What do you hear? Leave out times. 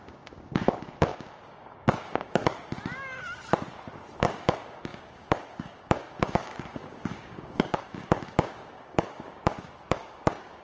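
Aerial fireworks being launched and bursting overhead: many sharp bangs and pops at irregular intervals.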